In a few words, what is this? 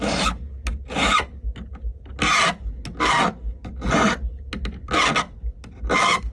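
hand file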